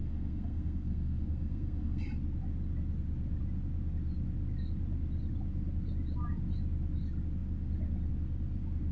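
Steady low background rumble, with a few faint, short, high chirps or squeaks.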